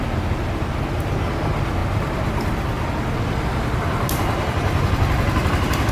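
Steady outdoor background noise with a low rumble, like distant traffic or rain, and one sharp click about three and a half seconds in.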